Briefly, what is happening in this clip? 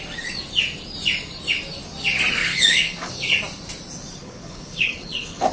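Birds in an aviary chattering busily.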